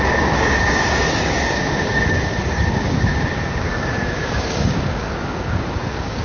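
Jet airliner engines running at taxi power: a steady rumble with a high whine that slowly drops in pitch and fades out about four and a half seconds in.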